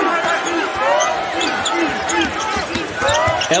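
Basketball sneakers squeaking again and again on a hardwood court, with a ball being dribbled, during live play.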